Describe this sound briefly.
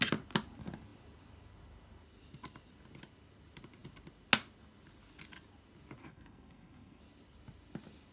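Small screwdriver working the screws of a Packard Bell Dot S netbook's chassis.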